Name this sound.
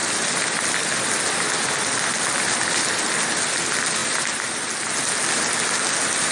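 rain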